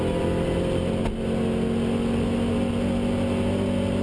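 Opel Ascona i2000's four-cylinder rally engine running hard under load, heard from inside the cabin. The note holds fairly steady, with a brief click and a change of note about a second in.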